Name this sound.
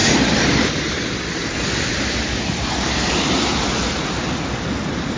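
wind and surf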